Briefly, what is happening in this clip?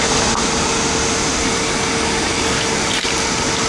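Steady whir of an electric fan with a faint even hum.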